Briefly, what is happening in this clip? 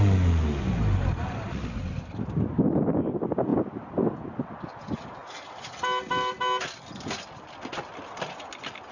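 Alfa Romeo 156 engine running at high, steady revs after the car lands on top of the wrecks.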